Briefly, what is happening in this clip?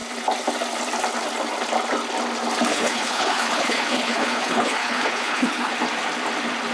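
French fries dropped into hot oil in a small electric deep fryer.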